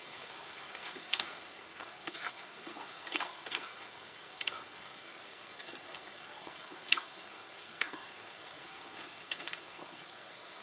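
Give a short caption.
A fish and sponge gourd curry simmers in a non-stick wok with a steady sizzle.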